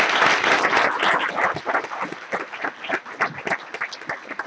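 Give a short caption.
Audience applauding.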